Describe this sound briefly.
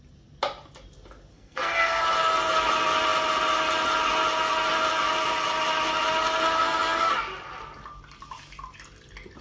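Electric citrus juicer's motor running with a steady whirring hum as orange halves are squeezed on its cone.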